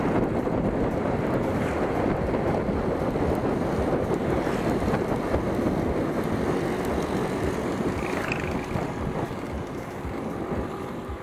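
Steady, loud rumbling rush of a bicycle ride over a rough off-road track, with wind buffeting the microphone.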